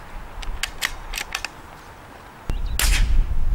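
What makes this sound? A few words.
rifle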